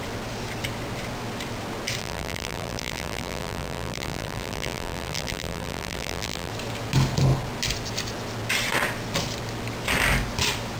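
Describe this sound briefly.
Small metal handling sounds: channel lock pliers and a small aluminium bending jig being worked while a keyboard spacebar wire is bent.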